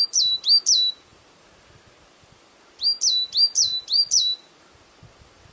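A songbird singing two short phrases of repeated high, quick notes: three notes, then after a pause of about two seconds, four more. Each note rises and then drops sharply.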